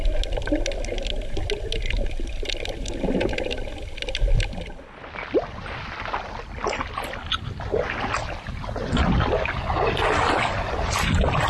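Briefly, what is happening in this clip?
Muffled underwater sound with a dense crackle of small sharp clicks.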